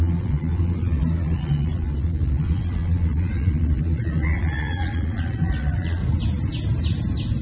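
Steady high-pitched insect chorus over a low rumble, with a rooster crowing once in the distance about four seconds in, followed by a short run of quick high ticks.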